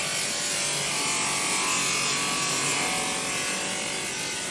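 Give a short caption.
Pedestal bench buffer running, its cloth buffing wheel pressed against a plastic car headlight lens to polish it: a steady motor hum under the rushing of the wheel on the lens.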